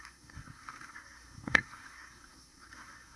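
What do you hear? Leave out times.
Feet wading through a shallow, pebbly stream: water splashing and sloshing in irregular steps, with sharp clicks and knocks scattered through.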